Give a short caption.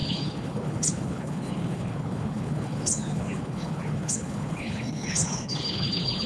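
Looped birdsong ambience laid over the pictures.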